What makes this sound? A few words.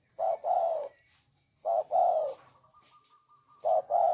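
dove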